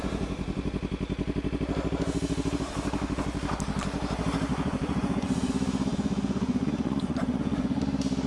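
Motorcycle engine running at low speed with an even, pulsing exhaust beat as the bike rolls slowly through a shallow creek ford. There is a brief dip about two and a half seconds in, then a little more throttle.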